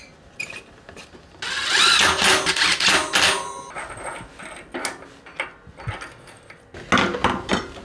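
Metal clicking and clattering of bicycle parts and a hand screwdriver being worked: a derailleur, rear wheel and disc-rotor bolts being fitted. It comes in two spells of rapid clicks, the first about one and a half seconds in and the second near the end.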